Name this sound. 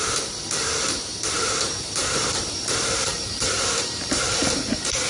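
fuel injector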